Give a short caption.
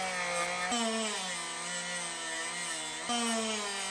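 Small variable-speed bench grinder running with a steel wrench pressed against its wheel, metal grinding on the wheel. The motor's pitch keeps dipping and rising as the wrench is pushed on and eased off.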